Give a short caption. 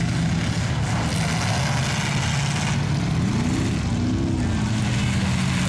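Several demolition-derby pickup trucks' engines running loudly together.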